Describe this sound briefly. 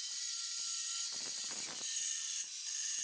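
Angle grinder with a thin cutting disc slicing through a steel square tube.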